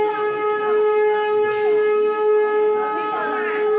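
A conch shell (shankh) blown in one long, steady, unwavering note, with faint voices behind it.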